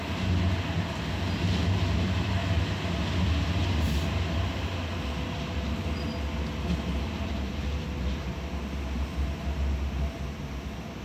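A Sheffield Supertram Siemens-Duewag tram running along the line, heard from inside the passenger saloon: a steady low rumble of wheels and running gear with a faint steady whine above it, easing off slightly near the end.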